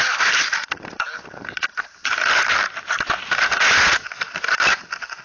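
Rushing airflow of paragliding flight hitting the camera microphone in loud, irregular gusts that ease off about four and a half seconds in.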